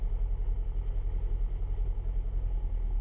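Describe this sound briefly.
Single-engine light aircraft's piston engine and propeller running steadily at low taxi power, heard from inside the cockpit.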